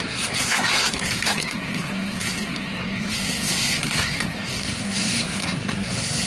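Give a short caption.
A small knife scraping and shaving a dry block of white cement, the powder and crumbs falling into a tub of water.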